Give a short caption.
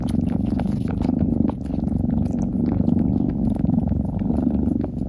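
Kitten purring steadily.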